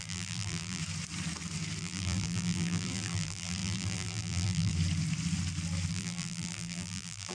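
Chopped onions and ginger-garlic paste sizzling in hot oil in a non-stick kadai as they brown, stirred around the pan with a wooden spatula. A steady low hum runs underneath.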